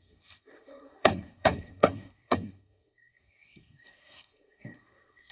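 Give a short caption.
Hammer driving nails into the wooden frame of a window being fixed into a timber stud wall.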